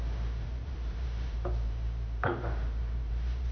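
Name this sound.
knocks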